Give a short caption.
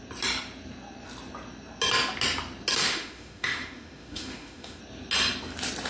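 Metal spoon clinking and scraping against a soup bowl while eating chicken soup.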